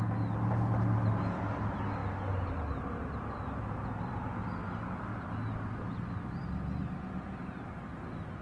Main Street pedestrian bridge crossing the Wabash River, Bluffton, IN, USA - Main Street pedestrian bridge crossing the Wabash River, Bluffton, IN
Sounds recorded from pedestrian bridge crossing the Wabash River, Bluffton, IN